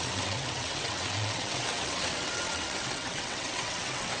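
Model trains running on the layout's track: a steady rumble of wheels and motors, with a low hum that wavers in pitch.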